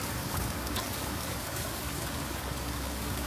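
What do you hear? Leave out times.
Chicken yakitori skewers sizzling over a stall grill, a steady crackling hiss, with a few sharp clicks as the skewers are turned.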